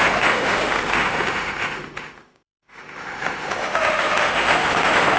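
Recorded crowd applause: dense clapping that fades out about two seconds in, goes silent for a moment, then swells back in.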